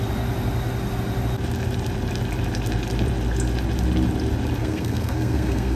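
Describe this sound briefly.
Spring rolls deep-frying in hot oil, a steady sizzle with a few scattered crackles.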